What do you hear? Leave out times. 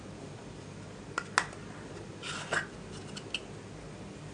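Small plastic clicks and a short scraping twist as the cap comes off a little plastic jar of loose glitter eyeshadow.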